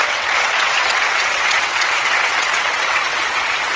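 Large seated audience applauding steadily, a dense crackle of many hands clapping.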